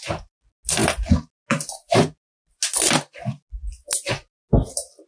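Cotton candy slime being squeezed and kneaded by hand, giving a string of short, separate squishes and crackling pops, about one or two a second.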